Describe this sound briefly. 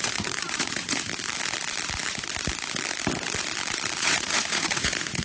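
Ground fountain firework spraying sparks: a continuous loud hiss shot through with dense crackling and sharp little pops.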